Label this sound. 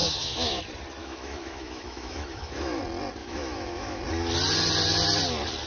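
string trimmer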